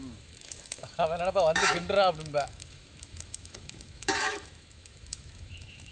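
Chicken noodles being stirred and tossed with a long-handled spatula in a large metal pan over a wood fire: sizzling, with many short clacks and scrapes of the spatula against the pan and a louder scrape about four seconds in. A wavering voice-like sound runs for about a second and a half, starting about a second in.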